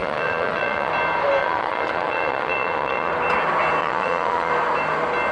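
Union Pacific double-stack container freight train approaching, led by a diesel locomotive: a steady, loud rumble of engine and wheels on rail, with faint steady high tones over it.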